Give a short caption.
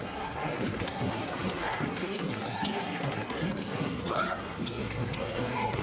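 Game sound from an indoor basketball match: a ball bouncing on the wooden court amid players and spectators calling out, echoing in a large hall.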